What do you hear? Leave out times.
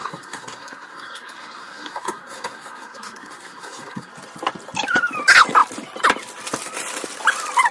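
Chewing and munching of snacks eaten by hand during an eating race, with many small clicks and knocks and a few short mouth and vocal noises.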